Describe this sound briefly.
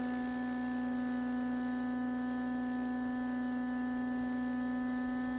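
Radio-controlled Raptor 90 SE helicopter, in an Agusta A109 scale body and powered by an O.S. 90-size nitro engine, hovering and flying around. Its engine and rotors give a steady buzzing tone that holds one pitch.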